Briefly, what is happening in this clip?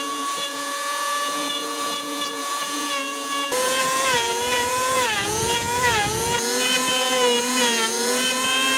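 Electric hand planer running on a teak board.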